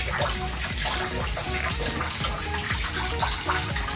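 Water running and splashing steadily, with small drips and ticks.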